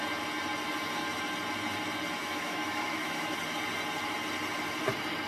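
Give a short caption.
Manual metal lathe running during a turning pass.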